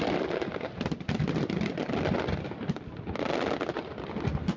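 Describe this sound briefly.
Aerial fireworks shells bursting in rapid, near-continuous succession: a dense, loud barrage of bangs with hardly a pause.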